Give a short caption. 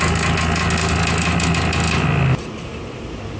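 Premaire PTAC unit's fan running with a loud steady hum and a rapid clicking rattle from its fan blade, which is cracked and starting to break.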